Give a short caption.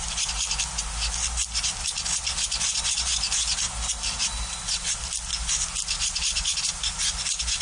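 Utility-knife blade shaving the wood of a coloured pencil to a point: a continuous run of quick, short, dry scraping strokes.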